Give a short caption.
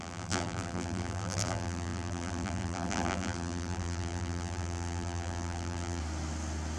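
Komatsu PC210-10 hydraulic excavator's diesel engine running under working load, its drone rising and easing, with the bucket knocking and grinding against river boulders in about a dozen sharp clanks.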